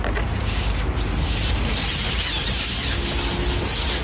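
Rubbing hiss of a carbon fishing pole sliding out as it is shipped back over the water. It builds about a second in and eases near the end.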